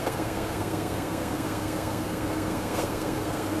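A vehicle engine idling steadily as a low hum under a hiss, with two faint ticks, one about a quarter second in and one near three seconds.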